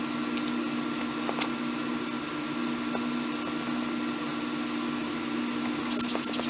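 Small parts of a disassembled compact camera being handled: a few faint light clicks over a steady low hum. About six seconds in, loud scratchy rubbing starts against the camera parts.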